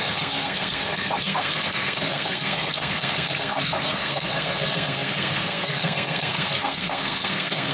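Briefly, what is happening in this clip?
3D printer running a print, its stepper motors whirring and chattering in quick, irregular short moves as the print head lays down a gear's honeycomb infill, over a steady low hum.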